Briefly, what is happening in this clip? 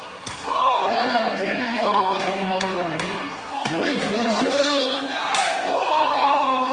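Voices shouting and calling out over a wrestling match.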